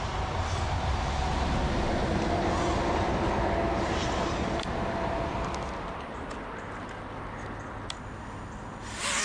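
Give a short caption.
FPV freestyle quadcopter's brushless motors and propellers whining over a steady low rumble.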